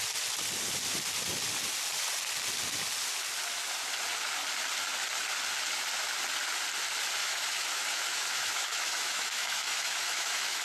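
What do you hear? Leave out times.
Steady rush of running, splashing water.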